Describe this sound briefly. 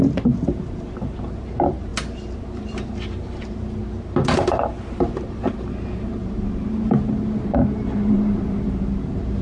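Knife and potatoes knocking on a wooden cutting board as the potatoes are chopped: scattered knocks and clicks at uneven intervals.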